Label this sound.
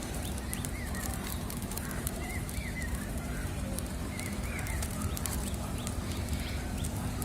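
bird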